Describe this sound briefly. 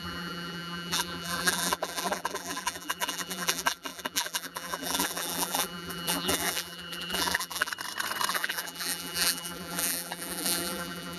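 Hydraulic pump of a radio-controlled Hitachi 870 model excavator running with a steady whine.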